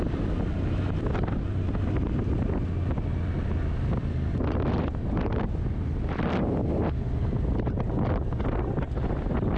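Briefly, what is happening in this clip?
Motorcycle engine running under way, with wind rushing over the microphone.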